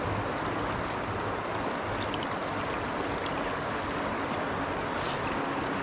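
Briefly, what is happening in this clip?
The Little Juniata River's current rushing steadily over its riffles, with a few brief faint clicks now and then.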